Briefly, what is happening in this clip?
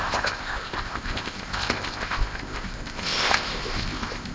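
Light rain falling on the water and the boat: a soft hiss with scattered, irregular drop ticks.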